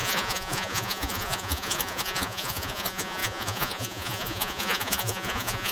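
Storm wind buffeting the microphone over heavy surf breaking on a beach during a hurricane. A steady, loud wash of noise with crackling gusts and low rumble, and no let-up.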